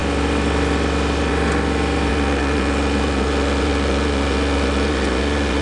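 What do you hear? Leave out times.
Kubota LX-series compact tractor's diesel engine running under heavy load, straining against a chained load cell in high range, first gear.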